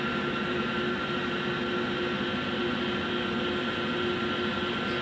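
Steady mechanical hum: an even hiss with a constant low tone and a fainter higher one, from a motor or fan running without change.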